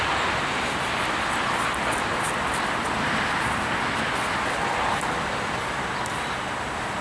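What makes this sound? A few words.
ambient noise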